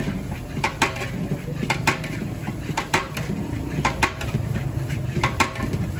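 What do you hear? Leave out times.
Metal spatula clanking and scraping against a large metal wok while stir-frying fried rice.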